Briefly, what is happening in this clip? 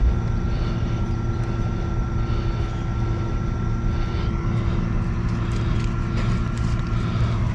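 Scattered knocks and clicks as PVC conduit is handled and fitted against a house's siding and soffit, over a steady mechanical hum.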